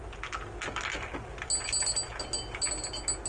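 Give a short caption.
Dry dog kibble poured from a small plastic tub into a square ceramic dish, the hard pieces landing as a quick patter of small clicks and clinks. A few scattered clicks come first.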